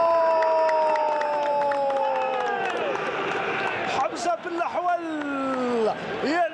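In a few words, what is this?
commentator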